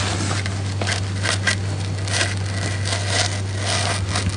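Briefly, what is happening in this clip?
Razor blade slicing through automotive carpet in a run of short, irregular, scratchy tearing strokes.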